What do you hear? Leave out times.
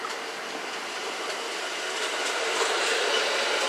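Ainokaze Toyama Railway 521 series electric multiple unit passing close by, its wheels clicking over rail joints.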